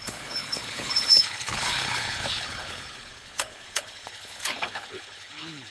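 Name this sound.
motorcycle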